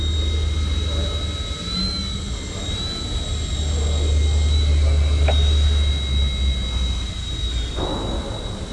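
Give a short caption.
Eachine E129 micro RC helicopter's small electric motor and rotor whining at a steady high pitch.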